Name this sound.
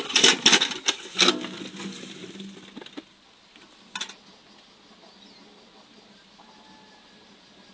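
rustling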